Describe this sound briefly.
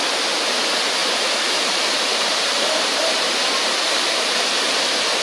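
Waterfall pouring into a rock pool: a steady rush of falling water that slowly grows louder.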